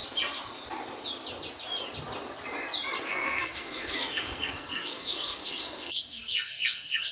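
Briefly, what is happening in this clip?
Birds chirping.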